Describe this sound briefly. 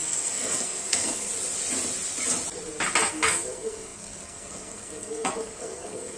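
Onion-and-spice masala sizzling in oil in a metal kadhai while a spatula stirs it, scraping and knocking against the pan.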